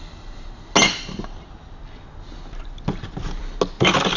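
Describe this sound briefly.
Small steel parts and fasteners clinking as they are gathered off the workbench and dropped into a plastic tub.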